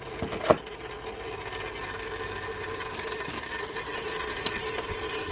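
Two sharp clicks as a knob on a 1960s Magnavox console is turned, then a steady scratchy hiss with a hum from the console's speaker as the radio broadcast drops out.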